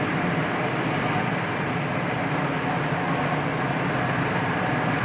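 Electric terrazzo floor grinding machine wet-grinding a terrazzo chip floor: a steady motor hum with grinding noise that does not change.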